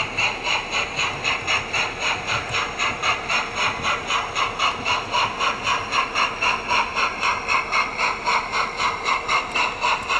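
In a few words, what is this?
model train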